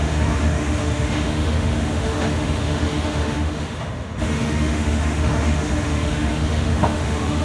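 Large diesel engine of a heavy earthmoving machine running steadily with a deep rumble. It cuts out briefly about three and a half seconds in and then picks up again.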